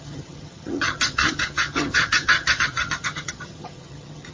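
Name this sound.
marker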